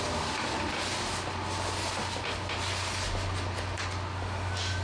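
Thick nylon stocking being pulled up a leg by hand: soft rustling and scratching of the fabric, with a few light clicks, over a steady low hum.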